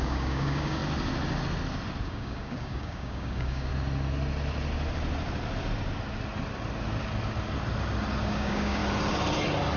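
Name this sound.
logging truck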